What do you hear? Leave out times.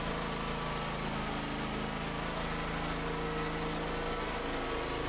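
Propane-powered high-speed floor burnisher's small engine running steadily as the pad spins on polished concrete.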